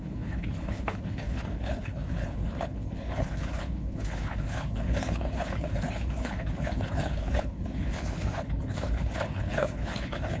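A utensil stirring powdered sugar into melted brown butter in a bowl, making soft, irregular scraping and light clicks against the bowl.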